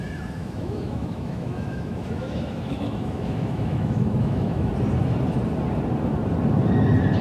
Fordoner Straße, Berlin, Deutschland - Fordoner Straße, Berlin - small square, passers-by, airplanes
Fordoner Straße, Berlin - small square, passers-by, airplanes. Residing next to an allotment site and next to the green belt which girds the small stream Panke, this place lies in a forgotten corner of Soldiner Kiez. If there weren't airplanes overflying every three minutes and if it were not so strewn with litter, it could even be called peaceful.
[I used the Hi-MD-recorder Sony MZ-NH900 with external microphone Beyerdynamic MCE 82]
Fordoner Straße, Berlin - kleiner Platz, Passanten, Flugzeuge. Zwischen einer Kleingartenanlage und dem Grüngürtel entlang der Panke gelegen bildet dieser Platz einen vergessenen Winkel im Soldiner Kiez. Wären da nicht die Flugzeuge, die alle drei Minuten darüber hinwegziehen, und wäre der Platz nicht ganz so vermüllt, könnte man die Atmosphäre fast als friedlich beschreiben.
[Aufgenommen mit Hi-MD-recorder Sony MZ-NH900 und externem Mikrophon Beyerdynamic MCE 82]
Berlin, Germany, 12 October 2012